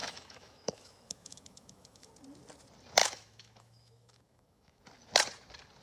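Softball bat hitting tossed softballs in batting practice: three sharp cracks about two to three seconds apart, with faint clicks and rattles between them.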